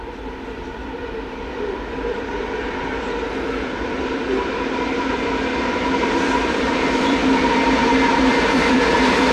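Two QR National diesel-electric locomotives hauling a loaded coal train approach, their engines droning steadily and growing louder as they come closer.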